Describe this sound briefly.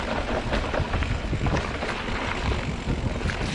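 Wind buffeting the microphone of a camera on a moving mountain bike, a gusty low rumble mixed with scattered small rattles from riding over the trail.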